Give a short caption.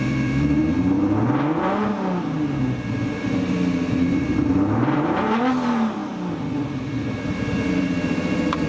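Nissan RB25DET turbocharged inline-six running just after a start.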